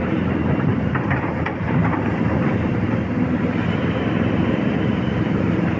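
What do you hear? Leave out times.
Heavy diesel machinery running steadily while an excavator bucket tips rock and earth into a steel dump-truck body.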